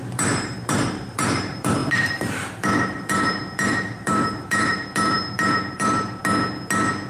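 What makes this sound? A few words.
hammer on anvil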